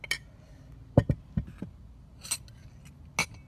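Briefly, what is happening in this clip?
A metal spoon clinking and tapping against glassware several times, with a couple of duller knocks, as a parfait is layered with spoonfuls of yogurt and granola.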